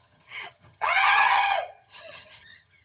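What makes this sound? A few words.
scream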